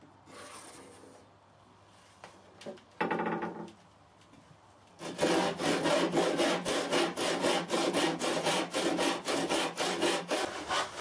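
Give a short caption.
Hand saw cutting across a pine board.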